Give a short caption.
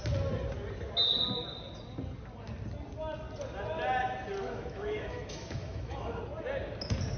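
A volleyball bouncing and being struck on a hardwood gym floor in a large, echoing gym.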